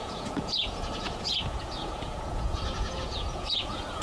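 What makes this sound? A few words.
bird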